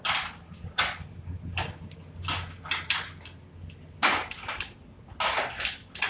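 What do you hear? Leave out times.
Irregular metal clinks, clicks and knocks of garage-door hardware being handled and fitted.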